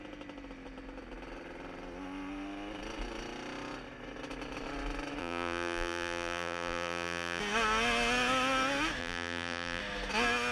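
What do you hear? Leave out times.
Off-road vehicle engine under way on sand dunes, the revs rising and falling.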